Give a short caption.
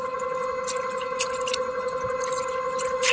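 Small drips and scattered clicks as a fishing line and a small lipless rattle crankbait are reeled in through the water, over a steady hum.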